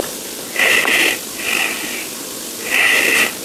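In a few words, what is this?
breathing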